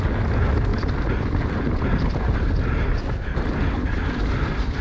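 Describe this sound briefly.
Wind buffeting an action camera's microphone while an electric mountain bike is ridden over a wet, muddy trail, with a steady rumble and frequent knocks and rattles from the bike.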